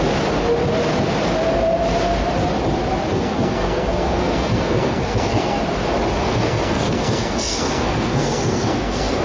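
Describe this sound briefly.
Sotetsu electric commuter train running close by on the station tracks.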